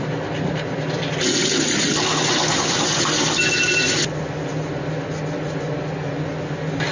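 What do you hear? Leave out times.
Teeth being brushed with a toothbrush, a soft scrubbing over a steady low hum.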